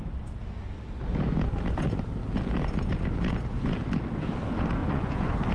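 Wind buffeting the microphone of a camera on a moving bicycle, over a low rumble of street traffic. The wind gets louder about half a second in as the bike picks up speed, and stays steady after that.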